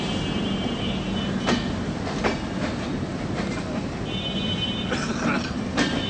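LHB passenger coaches of a train rolling past, wheels clicking over rail joints now and then, with spells of high-pitched wheel squeal near the start, about two-thirds of the way in and at the end. A steady low hum runs underneath.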